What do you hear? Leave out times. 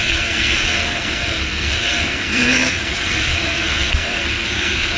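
Dirt bike engine running at trail speed, its pitch wavering with the throttle and rising sharply in brief revs a few times, with wind rushing over the helmet-mounted camera.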